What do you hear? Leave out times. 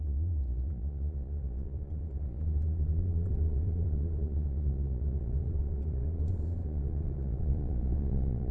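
Car's own engine and road noise heard from inside the cabin: a low rumble, quieter while the car waits in traffic.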